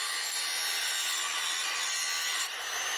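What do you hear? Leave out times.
Handheld electric angle grinder running and grinding: a harsh grinding noise over a steady high whine, rising and falling as the disc bites.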